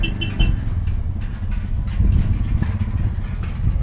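Motorcycle engine running steadily, a low rumble with a fast even pulse, with a few short high chirps about half a second in.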